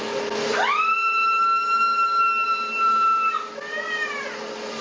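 Vacuum cleaner running with its hose in a plastic trash bag, sucking the air out; about a second in a loud, high whistle rises and holds steady as the bag pulls tight against the nozzle and air squeezes past it. The whistle breaks off about three and a half seconds in.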